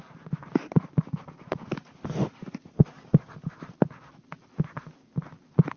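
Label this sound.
stylus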